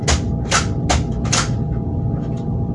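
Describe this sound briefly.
Nerf blaster firing foam darts at cardboard box targets: dozens of sharp clacks and knocks at irregular intervals, some in quick pairs, mixing the blaster's shots with darts hitting the targets and knocking some over.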